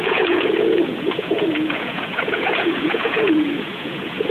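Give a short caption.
Serbian Highflyer pigeons cooing, several birds overlapping in a continuous low warbling, with a few sharp clicks scattered through.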